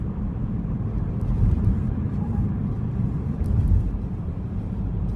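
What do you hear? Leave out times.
Car pulling away from a standstill.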